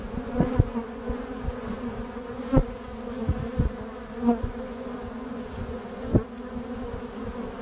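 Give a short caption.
Honeybees crowding a wooden hive entrance, buzzing close by with a steady, pitched hum. Frequent irregular low thumps stand out above the buzz.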